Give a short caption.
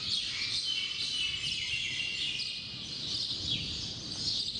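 Birds chirping and twittering continuously.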